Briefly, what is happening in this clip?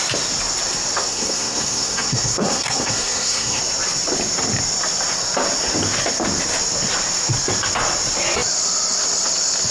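Steady, high-pitched insect chorus of crickets in the woods.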